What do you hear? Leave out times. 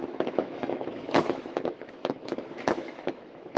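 Many New Year's fireworks and firecrackers going off across a town.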